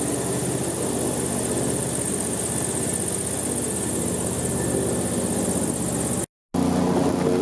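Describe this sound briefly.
Airboat's engine and large air propeller running at cruising speed: a loud, steady drone.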